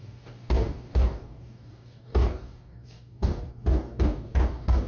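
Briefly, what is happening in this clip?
Boxing-gloved punches landing on a hanging heavy punching bag.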